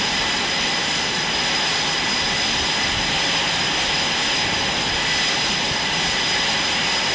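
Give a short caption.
Twin jet engines of a Blue Angels F/A-18 Super Hornet running on the ground while it taxis: a steady, loud turbine noise with high whining tones.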